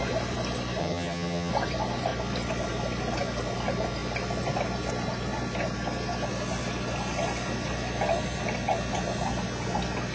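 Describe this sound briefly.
Aquarium water running and trickling steadily, as from a filter outflow splashing into the tank, over a steady low hum from the pump.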